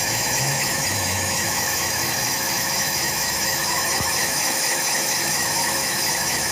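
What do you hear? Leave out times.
Metalworking machinery running: steady machine noise with several high steady tones and scraping of metal being worked, shifting abruptly several times.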